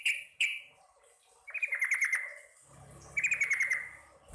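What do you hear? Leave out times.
Female yellow-vented bulbul (trucukan) calling to draw a male.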